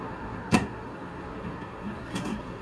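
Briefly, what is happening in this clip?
Small hot-blued steel trap parts being reassembled with needle-nose pliers in a bench vise: scattered sharp metallic clicks and clinks as pieces are handled and fitted. Beneath them is a steady background noise that changes level abruptly several times.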